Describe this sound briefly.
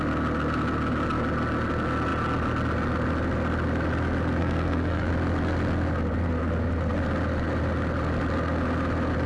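An engine idling steadily and loudly, with no revving.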